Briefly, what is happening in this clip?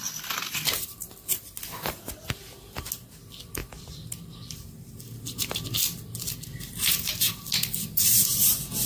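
Scissors snipping through paper in a quiet run of short, crisp cuts, with paper rustling as the cut-out pieces are handled.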